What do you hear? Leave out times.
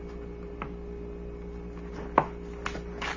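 Pages of a hardcover book being flipped and turned: short paper swishes and rustles with a few light taps.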